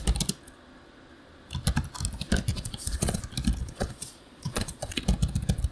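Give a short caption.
Membrane computer keyboard being typed on in irregular bursts of quick keystrokes, separated by short pauses.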